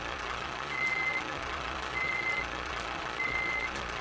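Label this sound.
reversing alarm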